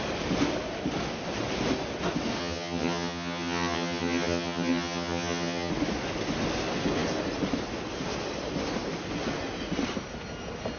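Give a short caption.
Freight train of autorack cars rolling past close by.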